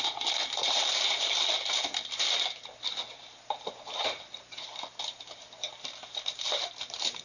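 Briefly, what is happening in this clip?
Plastic wrapper being torn and crinkled off a stack of Topps baseball cards, in irregular bursts.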